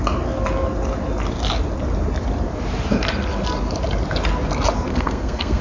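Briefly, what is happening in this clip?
A person chewing and biting pieces of fresh fruit, with many small scattered clicks.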